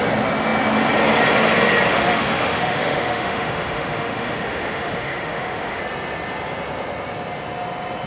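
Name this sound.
bus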